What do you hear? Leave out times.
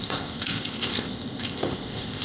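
Hand mixing grated boiled potato with spices on a stainless steel plate: soft squishing with irregular light taps and clicks.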